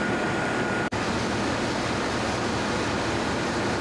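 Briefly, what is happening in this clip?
Class 68 diesel-electric locomotives' Caterpillar V16 engines idling, a steady diesel running note with a high steady whine that comes and goes.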